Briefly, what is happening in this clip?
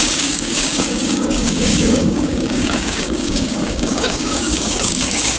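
Dry grass rustling and crackling as hands work through it, with scattered clicks and knocks from setting a pigeon release box.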